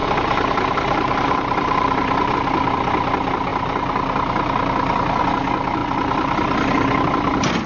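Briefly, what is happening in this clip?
Scania R 410 Euro 6 truck's 13-litre inline-six diesel engine idling steadily.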